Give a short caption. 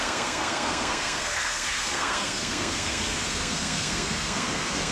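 Self-serve car-wash pressure-washer wand spraying a steady high-pressure jet of water onto a motorcycle, a continuous even hiss.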